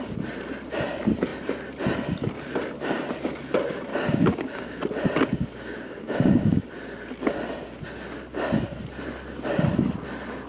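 Mountain bike rolling over rough dirt singletrack, with tyres crunching and frequent short knocks and rattles from the bike. The rider breathes hard on the climb.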